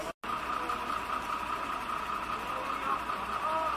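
Steady vehicle engine hum with the faint voices of a crowd of bystanders; the sound cuts out completely for a moment less than half a second in.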